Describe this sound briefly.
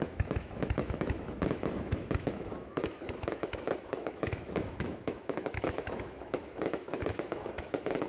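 Aerial fireworks display: a dense, continuous barrage of bangs and pops from shells bursting overhead, with louder booms now and then.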